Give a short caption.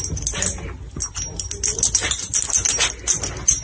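A small dog sniffing and nosing among a baby's blankets: quiet, irregular rustling and light, high clicking.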